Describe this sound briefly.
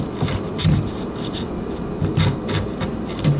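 Hand tools working a wooden panel: scattered clicks and knocks, and scraping of tools on wood.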